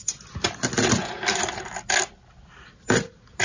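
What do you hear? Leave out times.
Loose coins dropped by hand into a fabric zippered pouch already full of change, clinking against the coins inside in a series of separate handfuls.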